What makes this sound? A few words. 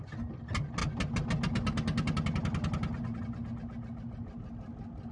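boat engine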